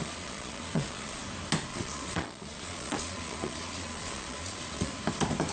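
Sharp clicks and knocks of a hand tool working the fasteners on a plastic wheel well liner: about seven irregular snaps as the Torx screws and plastic push pins are worked loose, over a steady background hiss.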